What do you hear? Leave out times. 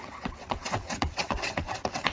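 Shoes scuffing, scraping and stamping on icy concrete as a man keeps slipping and catching himself.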